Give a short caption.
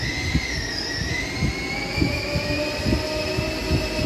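Electric drive motor and gearbox of a battery-powered ride-on toy motorcycle whining as it drives off.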